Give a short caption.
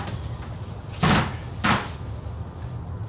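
A front door opening and someone stepping in: a few faint clicks.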